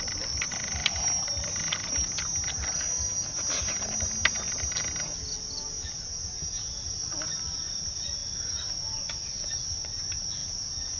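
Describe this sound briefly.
Steady insect chorus, a continuous high-pitched trill like crickets or cicadas.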